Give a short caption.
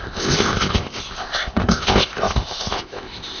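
Pages of a paperbound book being turned and handled: soft paper rustling and scraping with light taps.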